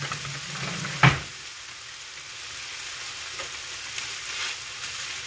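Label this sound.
frying food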